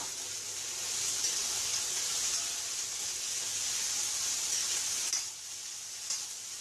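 Chopped beans and carrots sizzling in hot oil in a kadai as they are sautéed dry, without water, and stirred with a metal spoon. A few light clicks of the spoon against the pan sound over the steady sizzle. The sizzle eases a little about two thirds of the way through, then picks up again near the end.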